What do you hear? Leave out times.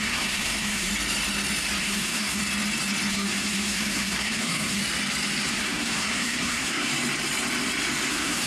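Battery-powered Plarail toy engine's small motor and gearbox whirring steadily as it runs on plastic track, with its tender and trucks rattling behind.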